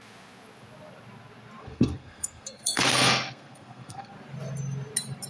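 Workbench handling noises as a small motorcycle cylinder head is turned over by hand: a dull knock about two seconds in, then a loud half-second rush of noise, and a few faint clicks near the end.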